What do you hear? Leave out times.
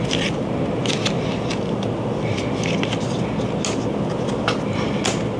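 Scattered small clicks and metallic taps of an aluminium camera cage, its screws and a hex key being handled and fitted to a mirrorless camera.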